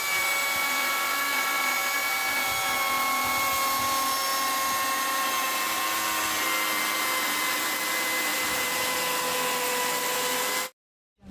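Angle grinder motor running at speed with a steady high whine that sinks slightly in pitch; it stops abruptly about eleven seconds in.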